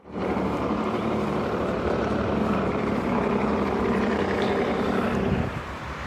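Steady engine drone that drops away about five and a half seconds in.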